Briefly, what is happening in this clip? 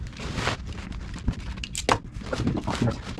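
A large plastic-wrapped cardboard box being slid and turned on a wooden tabletop: cardboard scraping on wood and plastic wrap rustling under the hands.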